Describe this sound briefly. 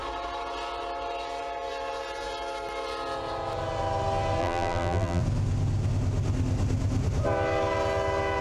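Diesel freight locomotives' five-chime air horns sounding a string of long blasts one after another, over the low rumble of the locomotives and their freight cars.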